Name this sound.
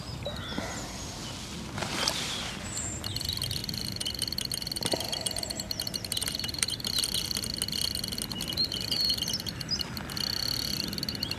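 fishing reel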